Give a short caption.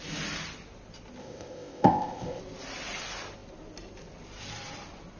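Plates being set down on a table.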